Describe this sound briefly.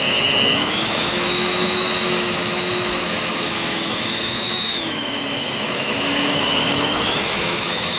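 Dyson upright vacuum cleaner running while it is pushed over carpet.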